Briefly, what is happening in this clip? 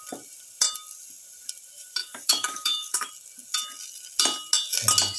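Metal utensil stirring garlic and onion pieces in a stainless-steel pan.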